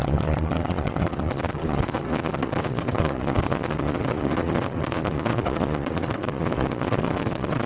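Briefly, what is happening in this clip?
Aerial fireworks display: a dense, rapid crackle of many small bursts over a low rumble.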